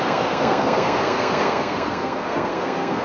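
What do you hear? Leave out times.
Ocean surf.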